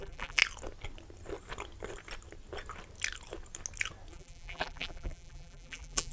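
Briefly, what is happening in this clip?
Close-miked chewing and biting of ravioli and shrimp, with many irregular wet mouth clicks and smacks.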